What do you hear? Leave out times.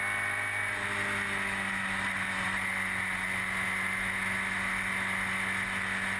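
Onboard sound of a March 83S Sports 2000 race car's Ford 2.0-litre four-cylinder engine at racing speed, with wind noise around the open cockpit.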